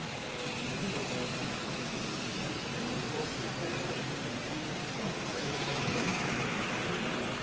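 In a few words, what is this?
model train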